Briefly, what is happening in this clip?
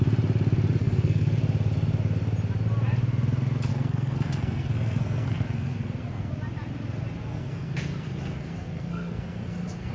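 Motorbike engines running as the bikes ride past on a street.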